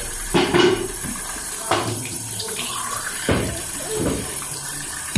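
Tap water running steadily into a bathroom sink, with four brief louder sounds over it.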